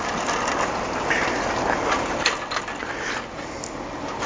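Folding scissor-truss metal frame of a Coleman instant screen room being pulled open, its joints and crossbars rattling, with a few sharp clicks.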